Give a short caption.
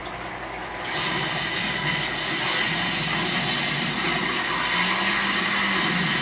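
Film soundtrack from a television.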